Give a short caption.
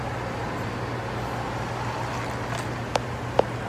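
Steady low hum over outdoor background noise.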